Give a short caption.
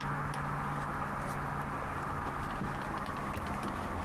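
Steady low hum of a 2005 Infiniti G35 Coupe heard from inside its cabin, with a few light clicks and taps scattered through it.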